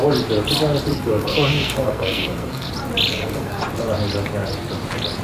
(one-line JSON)
{"title": "Buzludzha, Bulgaria, Drone - In front of Buzludzha - monologue binaural", "date": "2019-07-15 15:47:00", "description": "A security man is reasoning on Bulgarian about the building and the state of the society in Bulgarian. The swallows are singing, some cars in the background of austrian tourists... this recording is made more or less at the same time like the other one with binoural in ear microphones...", "latitude": "42.74", "longitude": "25.39", "timezone": "Europe/Sofia"}